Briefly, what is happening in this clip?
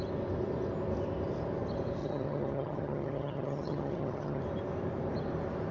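Steady mechanical hum with several unchanging tones, over a constant outdoor background noise.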